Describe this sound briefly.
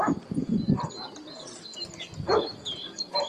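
German shepherd barking.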